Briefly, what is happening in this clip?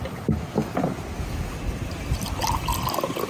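A few knocks of dishes set down on a table.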